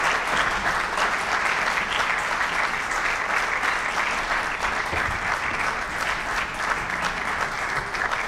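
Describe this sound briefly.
Audience applauding: a few scattered claps.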